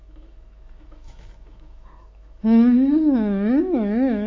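A woman's closed-mouth "mmm" hum of enjoyment while eating, starting a little past halfway and lasting about two seconds, its pitch wobbling up and down.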